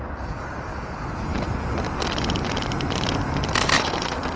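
Steady rumble of wind and rolling noise from a bicycle riding along a road at night. Near the end a couple of loud knocks and rubs come as the handlebar-mounted camera is jostled.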